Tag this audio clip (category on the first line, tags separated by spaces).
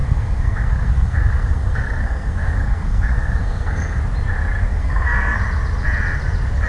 Soundscapes > Nature
alice-holt-forest field-recording meadow natural-soundscape nature phenological-recording raspberry-pi soundscape